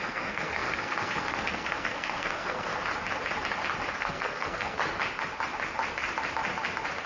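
Several skipping ropes whipping the floor mats together with the children's feet landing. The result is a fast, overlapping run of light clicks with no break.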